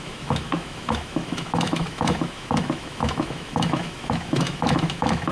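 Fingers pressing and tapping Play-Doh into a hollow plastic mould, making a quick, irregular series of soft knocks on the plastic, about two to three a second.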